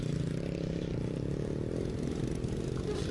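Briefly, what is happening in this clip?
Aveta Ranger Max Explorer motorcycle being ridden.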